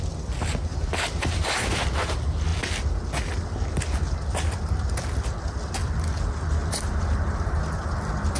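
A few footsteps and scuffs on a concrete tee pad during a disc golf drive, the strongest about a second in, with single light clicks scattered later, over a low steady wind rumble on the microphone.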